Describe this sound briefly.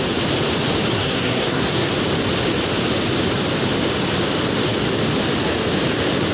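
Water pouring through the open spillway gates of a dam and churning in the river below: a steady rush of water.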